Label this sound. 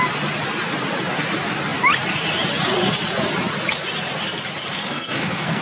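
monkey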